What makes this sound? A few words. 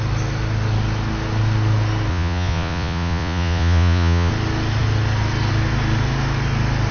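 machine hum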